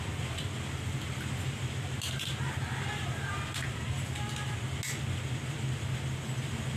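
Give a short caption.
Air rifle being handled: a series of sharp metallic clicks from its action.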